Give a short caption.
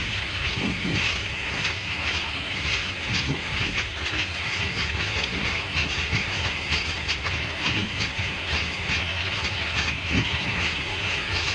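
Boeing 777 flight deck during the takeoff roll at high speed: a steady rush of engine and airflow noise over a low rumble, with many quick rattles and knocks from the wheels rolling down the runway.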